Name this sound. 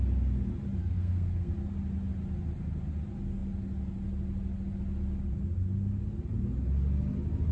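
bus engine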